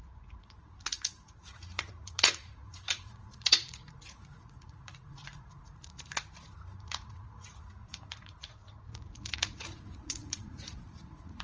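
Pink homemade slime squeezed and kneaded in the hands, giving irregular sharp clicks and sticky pops, the loudest about two and a half and three and a half seconds in, over a faint steady low hum.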